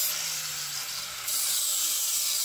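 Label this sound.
power tool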